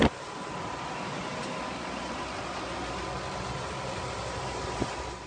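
Outdoor condensing section of a packaged air-cooled air-conditioning unit running, with its 10-horsepower compressor: a steady mechanical hum with a thin steady whine. Wind buffets the microphone in the first half-second, and the sound cuts off suddenly near the end.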